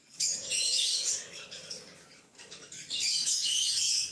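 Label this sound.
budgerigar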